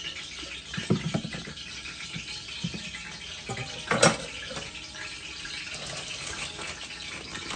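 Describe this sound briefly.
Vegetables being washed by hand in a plastic tub of water in a stainless-steel sink: water splashing and dripping, with three sharp knocks against the sink, over a steady hiss.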